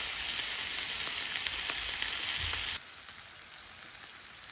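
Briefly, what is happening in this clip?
Pork belly strips sizzling on a hot tabletop grill pan, a steady dense fry with a few light clicks.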